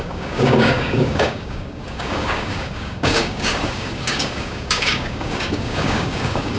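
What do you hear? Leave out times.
Irregular wooden knocks, thumps and scrapes with fabric rustling.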